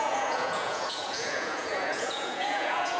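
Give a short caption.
A basketball bouncing on a hardwood gym floor during play, with players' and spectators' voices throughout.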